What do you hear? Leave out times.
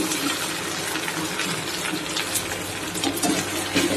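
Taro root slices sizzling in hot oil in a metal kadai as they are turned over with a metal slotted spatula, with clicks and scrapes of the spatula against the pan.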